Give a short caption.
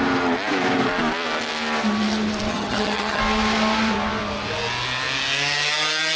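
High-revving racing motorcycle engines accelerating hard and passing, the engine pitch sweeping up through the gears and falling away again many times over. The sound changes abruptly a few times, as from one bike to the next.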